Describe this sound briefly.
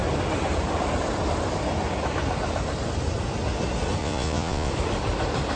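Autorack freight cars rolling past at close range: a steady rumble of steel wheels on rail.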